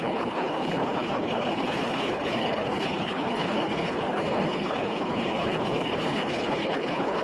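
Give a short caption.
Narrow-gauge diesel railcar running along the track: a steady rumble of engine and wheels on rail.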